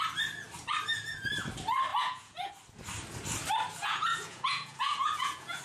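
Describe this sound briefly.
Caged dogs yipping, whining and barking at feeding time while bowls of food are brought to them.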